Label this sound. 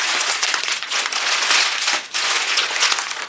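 snack bag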